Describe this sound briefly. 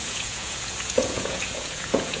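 Courgette slices frying in hot oil in a non-stick frying pan, a steady sizzling hiss that eases a little as the pan fills. Scattered soft knocks come as more slices are dropped in.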